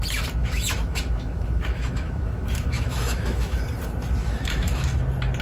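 Irregular light scrapes, rubs and clicks of a motorcycle's carburetor bank being handled and pushed against its rubber intake boots while the carbs are lined up, over a low steady hum.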